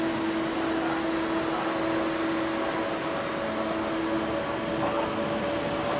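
Electric passenger train at a station platform, giving a steady electric hum with two held tones over a haze of running noise. The lower tone fades about four seconds in.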